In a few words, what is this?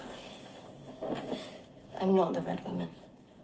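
breathing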